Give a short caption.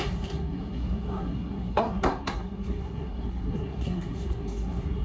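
An egg tapped against the rim of a mixing bowl to crack it: one click.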